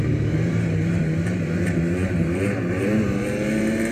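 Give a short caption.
Yamaha snowmobile engine running under way, its pitch wandering up and down with the throttle over a steady rushing noise.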